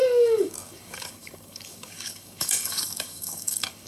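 A child's brief hummed 'mm' at the start, then scattered crunchy clicks and rustles, the sharpest about two and a half seconds in.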